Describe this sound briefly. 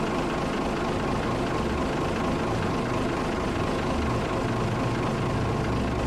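Mobile crane's diesel engine and hydraulics running steadily while it holds a bell on its hook line, a constant drone with a steady whine and a low rumble that swells now and then.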